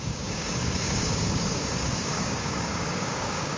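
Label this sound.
ocean waves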